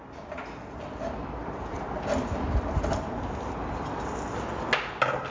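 Light metal clinks and scrapes as a broken lever handle is worked off the spindle of a metal gate's lock, with a cluster of sharper clicks near the end.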